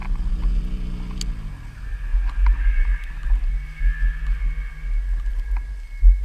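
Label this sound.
snowmobile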